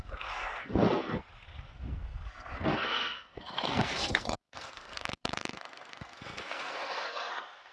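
Wind buffeting the microphone: irregular gusts of rumbling, crackling noise that cut out to silence twice near the middle.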